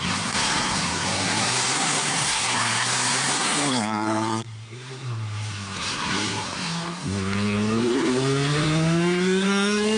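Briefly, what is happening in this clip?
Rally cars driven flat out past the roadside one after another, each engine revving hard and climbing through several quick upshifts.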